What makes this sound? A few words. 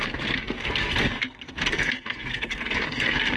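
crab pot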